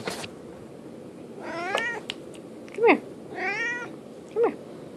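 Tabby house cat meowing for its treats: two drawn-out meows that rise and fall, alternating with two short, sharp calls that drop in pitch, with a couple of clicks right at the start.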